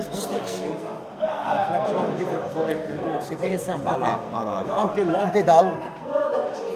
Il-Ħerba, Żejtun, Malta - Zejtun Band Club
continued, ambience in the club, where you can also hear a bird in a cage tweeting
1 April